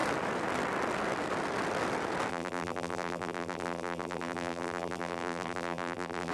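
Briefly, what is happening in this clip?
Sport motorcycle at freeway speed: a loud, steady rush of wind on the microphone over the engine and tyre noise.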